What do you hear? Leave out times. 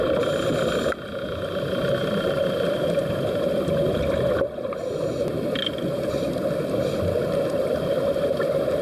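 Steady, muffled underwater rumble and hiss, with air bubbling from the air-fed helmets of helmet divers; the low rumble is the dive boat's engine and air supply carried through the water. It cuts out briefly a few times.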